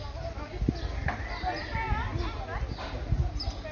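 Indistinct children's and people's voices in the background, with hollow knocks and thumps of footsteps on the wooden boards of a children's play tower, one sharper knock about a second in.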